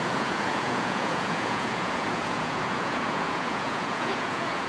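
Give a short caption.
Steady hum of road traffic from a busy street, an even noise without distinct events that slowly fades.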